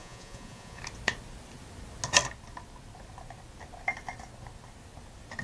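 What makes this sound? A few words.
pens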